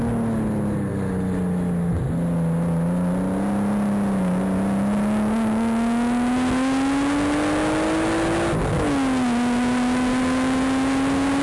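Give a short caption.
Nissan Skyline R33 GTST's turbocharged straight-six pulling hard on track. The pitch climbs steadily in each gear.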